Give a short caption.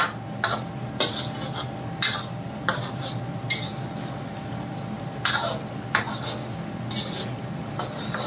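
A steel spoon clinks and scrapes against a metal karahi as chicken, tomatoes and spices are stirred and mashed in ghee.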